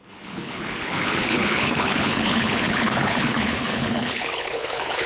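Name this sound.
bath tap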